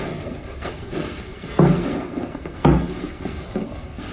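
A white cardboard box being handled and worked open on a wooden table: light rubbing and scraping, with two dull thumps about a second apart.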